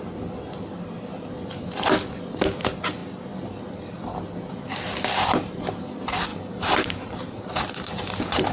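Kitchen knife slicing bitter gourd (ampalaya) on a wooden cutting board: a string of separate crisp cuts and blade knocks, irregularly spaced.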